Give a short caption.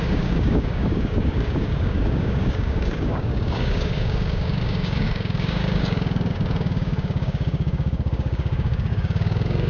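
Honda Innova 125's small single-cylinder four-stroke engine running steadily as the motorbike is ridden on the road, under a dense, constant rush.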